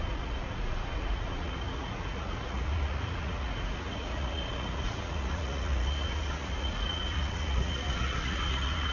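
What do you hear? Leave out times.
Steady city street traffic: vehicle engines and tyres rumbling without a break.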